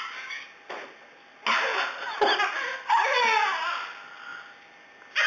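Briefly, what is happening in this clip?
Toddler laughing out loud in three bouts of high-pitched belly laughs at a game of peek-a-boo, the first the loudest.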